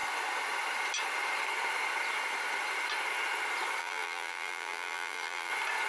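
A few light clicks of the foot pump's steel frame and pedal being handled, three in all with the first the loudest, over a steady hiss.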